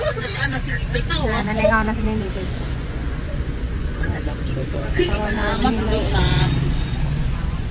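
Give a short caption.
Steady low rumble of a car driving, heard from inside the cabin, with voices talking over it at times.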